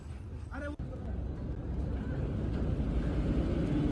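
Road traffic: a passing vehicle's engine and tyre noise, growing steadily louder over the last three seconds.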